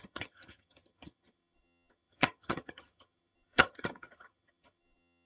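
Tarot cards being handled: a scatter of short, sharp card clicks and snaps as cards are pulled from the deck and turned over, the two sharpest about two and three and a half seconds in.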